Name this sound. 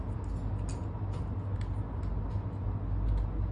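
electric screwdriver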